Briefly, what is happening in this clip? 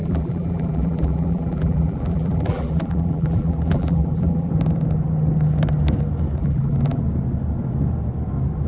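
City bus in motion heard from inside the passenger cabin.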